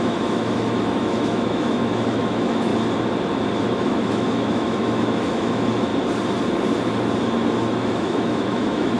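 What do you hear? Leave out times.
An electric train standing at the platform, its on-board equipment humming steadily with a regular low throb.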